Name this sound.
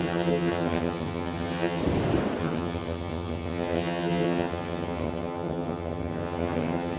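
ocean surf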